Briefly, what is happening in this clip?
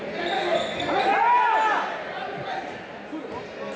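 Players' indoor shoes squeaking on a hardwood gym floor during an indoor soccer game.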